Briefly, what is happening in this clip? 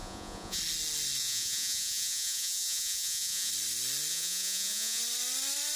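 Compressed-air nozzle hissing a jet onto a fidget spinner.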